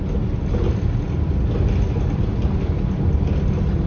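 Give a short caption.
MAN NM 243 midibus's D0836 six-cylinder diesel heard from inside the bus.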